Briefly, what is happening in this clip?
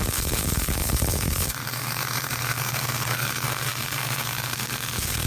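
Lincoln Electric Power MIG welder's arc crackling steadily as beads are laid on a steel car frame during final welding. The sound changes abruptly a few times as separate short weld runs follow one another, with a low hum underneath in parts.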